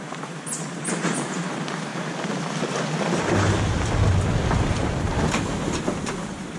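Pickup truck towing a loaded utility trailer drives past on a gravel driveway. The engine and tyre noise grows louder toward the middle, with scattered clicks and rattles, then fades as the truck pulls away.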